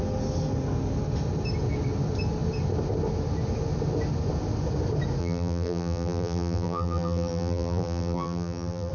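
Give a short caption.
SNCF Z 20500-series (Z2N) double-deck electric commuter train running, a steady heavy rumble with a faint electric motor whine held above it.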